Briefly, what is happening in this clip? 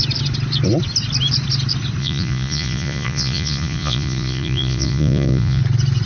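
Small birds chirping over and over in the background, with a steady low hum underneath and a couple of short rising squeaks.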